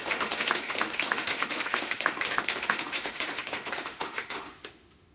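Audience clapping, with many distinct claps, fading out near the end.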